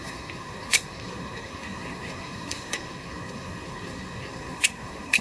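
Sharp strikes of a hand-held fire striker being struck to throw sparks onto tinder: one strike about a second in, then four in quick succession near the end.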